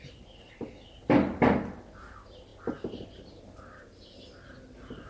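Two loud thumps close together about one and a half seconds in, then a lighter knock a second later, over faint, short, high chirps.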